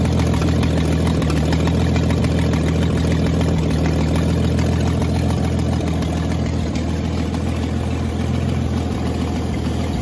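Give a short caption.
Lincoln Zephyr flathead V12 engine running at idle on a test stand, steady with small changes in idle speed.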